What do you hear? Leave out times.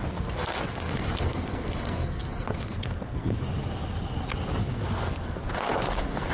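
A person's footsteps, walking in uneven runs with short pauses between.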